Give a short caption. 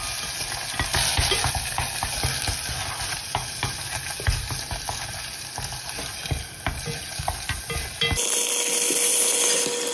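Wooden chopsticks stirring a thick cooking onion mixture in an enamel pot, scraping and lightly tapping against the pot over a soft sizzle.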